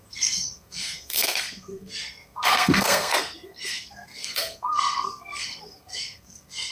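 Hand work on motorcycle wiring: a sharp snap about one and a half seconds in, a rustle of about a second, and another sharp click about four and a half seconds in. Under it a bird chirps repeatedly, with a few longer whistled notes.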